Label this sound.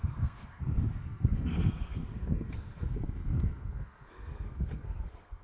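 footsteps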